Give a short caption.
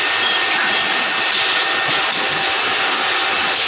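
Steady mechanical whirring of industrial sewing machines, one of them a lockstitch machine fitted with a hemming folder.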